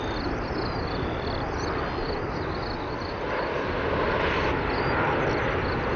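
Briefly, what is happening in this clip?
Steady rushing background noise with faint, scattered high chirps above it.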